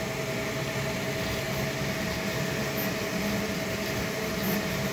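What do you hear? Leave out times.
A 3D printer running a print: its cooling fans whir steadily while the stepper motors hum, the lower tones shifting and coming and going as the print head moves.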